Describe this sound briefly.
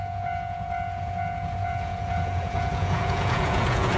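Japanese level-crossing alarm bell ringing in a steady repeating ding-ding throughout.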